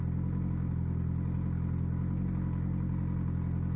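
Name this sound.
car exhaust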